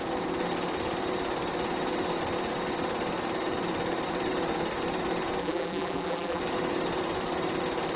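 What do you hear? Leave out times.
Film projector running with a steady mechanical clatter of its film-advance mechanism, the only sound on an otherwise silent old game film.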